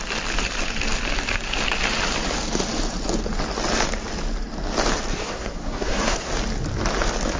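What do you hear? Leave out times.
Close-miked ASMR rustling and rubbing on the microphone.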